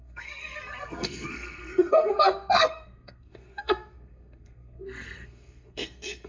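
A domestic cat moans in a long warbling yowl while being held, then a man laughs in a few short bursts.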